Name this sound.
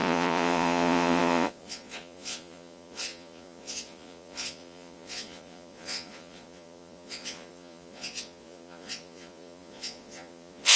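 angle grinder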